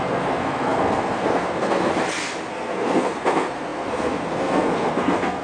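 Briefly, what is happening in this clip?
JR Kyushu 813 series electric train running, heard from the cab: a steady running rumble with irregular sharp clacks as the wheels cross rail joints and points.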